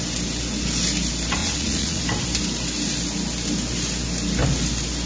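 Chopped mushrooms, shallots and herbs sizzling steadily in olive oil in a frying pan while a silicone spatula stirs them, with a few faint ticks of the spatula against the pan.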